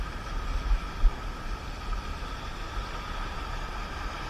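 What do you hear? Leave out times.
Sea waves washing over a shallow rocky reef with wind on the microphone: a steady rushing.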